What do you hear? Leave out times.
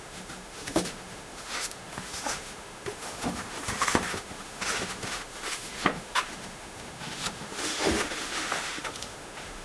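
Large folded paper game maps rustling and crackling as they are handled and unfolded, with irregular sharp crinkles among softer rustles.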